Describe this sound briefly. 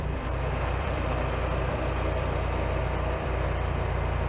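Gas-engine stump grinder running steadily at working speed, its cutter wheel grinding a shallow trench through soil and tree roots.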